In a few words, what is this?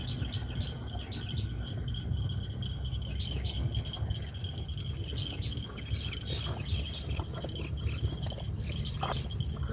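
insects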